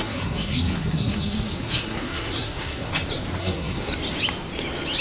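Small birds chirping in short, scattered calls over a low steady background rumble, with one faint click about three seconds in.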